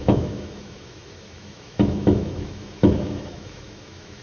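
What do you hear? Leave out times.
Aerial firework shells bursting in an irregular series of about seven booms, each trailing off in a lingering echo.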